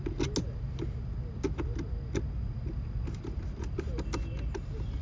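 Flat-head screwdriver turning the worm screw of a steel hose clamp on a rubber air-intake boot: small irregular metal clicks and scrapes, the sharpest about half a second in, over a low steady background rumble.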